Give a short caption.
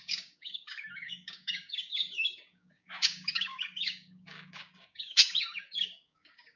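Pet budgerigars chattering, a busy run of short chirps and squawks with brief pauses in between.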